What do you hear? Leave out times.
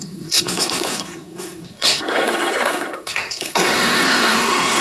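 Clicks and knocks of a plastic bit case and a router bit being handled.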